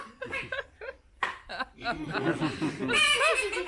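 Audience laughing and chuckling, swelling into louder laughter from many people about two seconds in.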